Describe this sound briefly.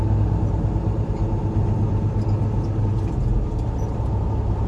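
Diesel semi-truck engine running steadily as the truck rolls slowly along, heard from inside the cab.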